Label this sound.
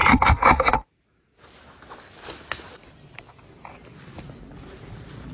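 gunshot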